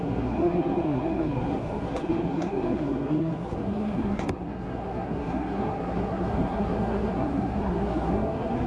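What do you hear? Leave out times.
MTR A-Train electric multiple unit heard from inside the car, running at slow speed: a steady rumble of wheels on rail with several steady motor tones that shift in pitch now and then.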